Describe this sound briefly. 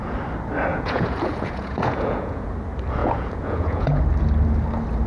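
Handling noises of a magnet-fishing magnet and rope at the canal's edge.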